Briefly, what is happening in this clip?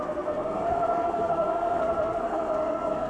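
A steady machine whine, one held tone with an overtone, from a small motor.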